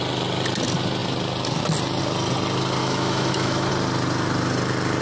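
Small boat engine running steadily at an even pitch, with a couple of sharp clicks about a half and two seconds in.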